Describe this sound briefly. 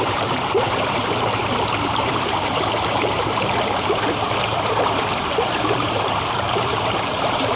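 Shallow creek water flowing steadily over stones.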